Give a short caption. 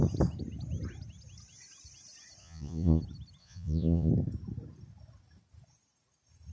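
Wind buffeting the microphone in irregular low rumbling gusts.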